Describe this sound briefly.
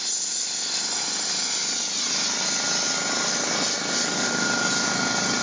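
Sandblaster nozzle blasting with compressed air, a steady loud hiss of air and abrasive.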